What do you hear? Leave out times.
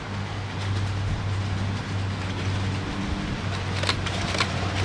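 Miniature steam locomotive approaching along the track.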